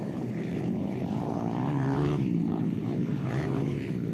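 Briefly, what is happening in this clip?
Several underbone motorcycle engines racing at once, revving hard, with their pitch rising and falling continuously as the riders accelerate and ease off.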